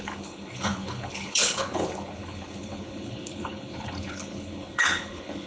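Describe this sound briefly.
A cooking spoon clinking against a pan of watery curry gravy as it is stirred.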